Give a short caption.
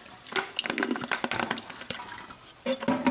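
Water and soaked paper pulp pouring from a bucket into a plastic strainer over a stainless steel sink, splashing and dripping.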